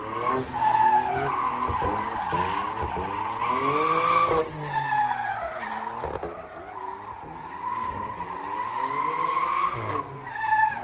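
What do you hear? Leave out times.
BMW M2 drift car on a lap, its engine revving up and down again and again while the tyres squeal and skid.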